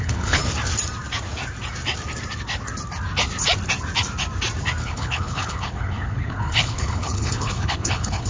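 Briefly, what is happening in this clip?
Toy poodle puppy panting, with many scattered sharp clicks.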